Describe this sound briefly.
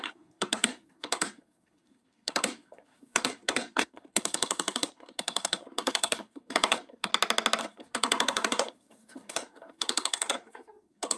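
Repeated short runs of rapid, sharp mechanical clicks, many strikes in quick succession, with brief pauses between runs: a workshop tool working in quick bursts.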